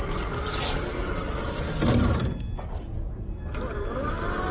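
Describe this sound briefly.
Electric motor and gears of a Traxxas TRX-4 RC rock crawler whining, the pitch rising and falling with the throttle as it crawls.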